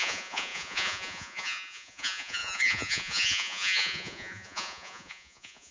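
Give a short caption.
A dog's booted paws tapping and clicking on a hardwood floor.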